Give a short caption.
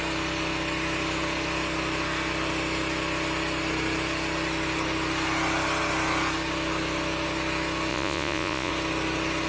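A 13-horsepower high-pressure drain jetter's engine runs steadily under load, driving water through the hose and turbo drill nozzle into a blocked drain line.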